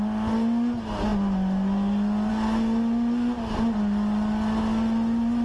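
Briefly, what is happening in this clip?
Peugeot 205 GTI Mi16's 16-valve four-cylinder engine heard from inside the rally car's cabin under hard driving.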